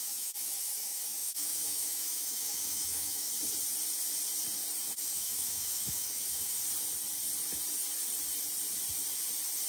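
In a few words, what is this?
background hiss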